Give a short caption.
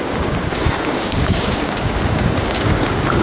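Steady, even outdoor rushing noise with no distinct events.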